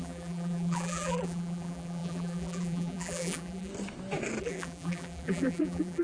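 Four-week-old French bulldog puppies whining and squealing as they play, with a few drawn-out cries. Near the end comes a quick run of short, sharp squeaky cries, the loudest part.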